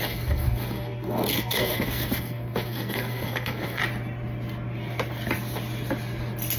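A boxed Funko Pop figure being handled and checked: faint, scattered rustles and light clicks of its cardboard-and-plastic packaging, over a low steady hum.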